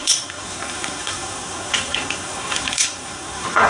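A few small metallic clicks and taps of a Rast & Gasser revolver being handled as its cylinder is fitted back into the frame, with a louder clatter near the end.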